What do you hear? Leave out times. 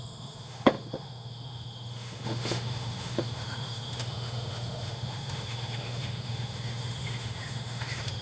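Fishing reel being wound in on a bent rod.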